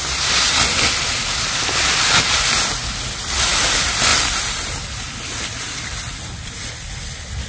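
Dry rice stalks rustling and swishing as they are cut and gathered into a bundle by hand, with sharp crackles now and then. Busiest in the first half, then quieter.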